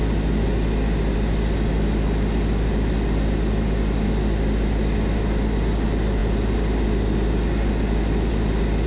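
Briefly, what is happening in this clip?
Single-engine light aircraft's piston engine and propeller droning steadily in cruise, heard from inside the cockpit.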